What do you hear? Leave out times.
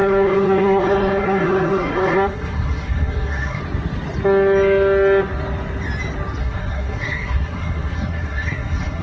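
Ship's horn blasts.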